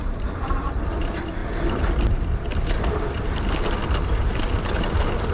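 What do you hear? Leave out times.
Wind rushing over the camera microphone while a Velotric Nomad 1 fat-tire e-bike rattles and clatters down a dirt trail at speed.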